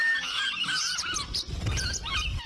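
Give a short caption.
Birds chirping and whistling.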